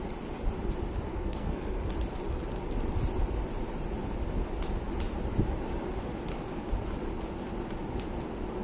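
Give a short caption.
Sheet of paper being folded and creased by hand, with scattered soft crinkles and clicks, over a steady background hum.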